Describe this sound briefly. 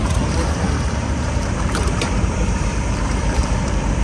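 Steady low rumble of wind and sea around an offshore fishing boat, with a few light clicks and knocks scattered through it.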